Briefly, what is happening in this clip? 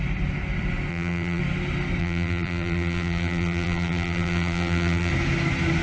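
Self-propelled forage harvester and a tractor running at work, picking up and chopping grass.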